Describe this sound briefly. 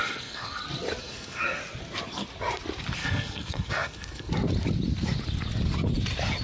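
Dogs moving about close to the microphone.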